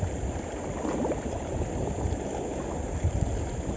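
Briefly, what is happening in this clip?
Seawater lapping and washing against shore rocks, an irregular low splashing over a steady wash, with wind rumbling on the microphone.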